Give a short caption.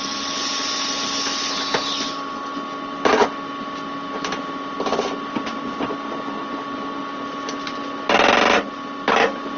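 Clicks and knocks of dent-repair tools handled on an aluminium car bonnet during glue-pull dent repair.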